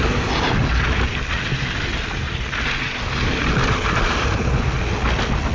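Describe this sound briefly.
Wind buffeting the microphone of a mountain-biker's action camera while riding a dirt trail. Under it run the rumble of knobby tyres on dirt and the bike's rattles and jolts over bumps.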